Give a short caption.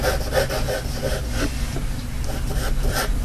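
Graphite pencil scratching on paper in a run of short, irregular strokes as a large curved outline is sketched.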